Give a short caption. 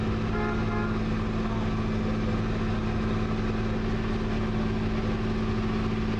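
Diesel engines of a road paver and the dump truck feeding it, running steadily at constant speed with an unchanging hum.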